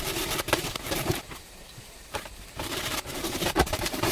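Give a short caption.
Hand-sanding a soft gamari-wood plate stem with sandpaper: rasping back-and-forth strokes in long runs, broken by a few short pauses.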